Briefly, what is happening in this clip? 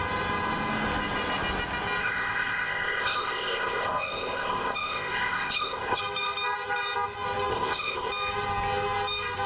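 Many car horns honking at once, several held and overlapping tones at different pitches sounding without a break, as a line of cars drives past.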